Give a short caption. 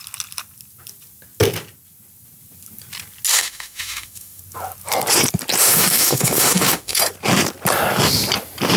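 Breakfast cereal handled and eaten close to a microphone: scattered small clicks and crinkles.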